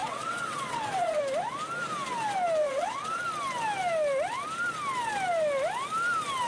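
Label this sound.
siren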